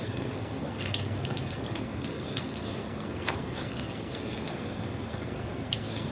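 Close-miked eating by hand: scattered small wet clicks and smacks as fingers work rice and fried milkfish on the plate and the mouth chews, with one sharper click a little before the middle. A faint low hum runs underneath.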